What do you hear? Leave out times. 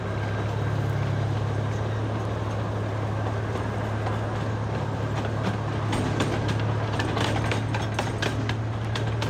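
Miniature passenger train running, heard from one of its open cars.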